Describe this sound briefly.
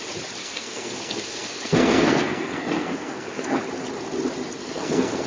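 Steady rain falling on leafy trees.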